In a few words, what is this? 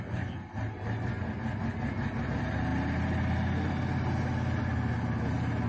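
truck engine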